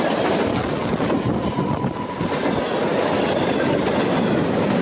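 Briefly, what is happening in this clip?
Freight train of tank cars, covered hoppers and boxcars rolling past close by: steel wheels clicking over rail joints amid the steady rumble and rattle of the cars.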